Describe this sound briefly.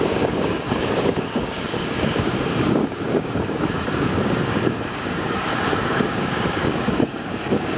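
Bobcat 863 skid steer's four-cylinder diesel engine running.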